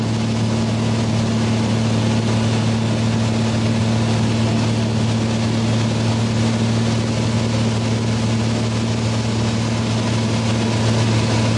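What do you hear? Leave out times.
Cessna 182P's six-cylinder piston engine and propeller running steadily, heard from inside the cabin: a constant low hum over an even hiss.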